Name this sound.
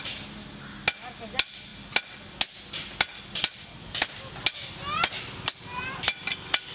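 hammer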